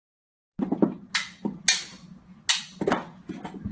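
Knee hockey being played: a quick, uneven string of sharp clacks and knocks from mini hockey sticks and the ball, starting abruptly about a second in.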